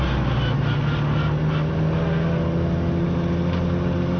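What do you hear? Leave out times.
Mitsubishi Lancer Evolution VII's turbocharged four-cylinder engine running under light load, heard from a camera mounted low on the car.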